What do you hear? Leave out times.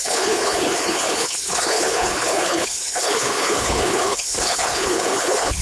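Saker mini cordless electric chainsaw running and cutting through a pine 2x4, one cut after another.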